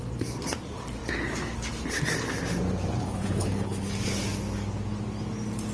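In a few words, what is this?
dog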